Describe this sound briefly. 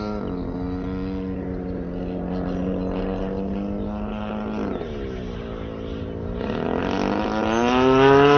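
DLE-35 single-cylinder two-stroke gas engine of an RC model airplane running in flight, a steady buzzing note with a propeller.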